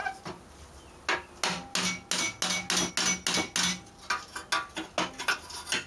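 Repeated sharp metal-on-metal tapping, about three strikes a second with a short ring after each, starting about a second in. It is a tool striking the pipe sleeve on an old air-cooled Volkswagen Beetle muffler to work the sleeve loose.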